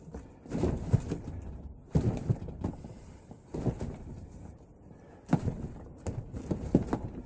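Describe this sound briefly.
Hands and forearms striking a homemade Wing Chun dummy wrapped in duct tape: irregular clusters of knocks and thuds with short pauses between them.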